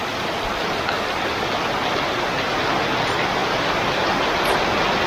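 Heavy tropical rain pouring down without let-up: a steady, dense rushing hiss.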